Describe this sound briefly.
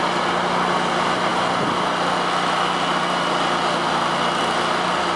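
Rayco RG1625A stump grinder's engine running steadily.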